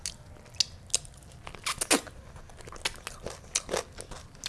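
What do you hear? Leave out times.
Close-up chewing and biting of chicken leg meat eaten off the bone by hand.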